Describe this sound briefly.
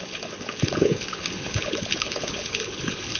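Underwater reef ambience: a constant crackle of small sharp clicks, the typical sound of snapping shrimp.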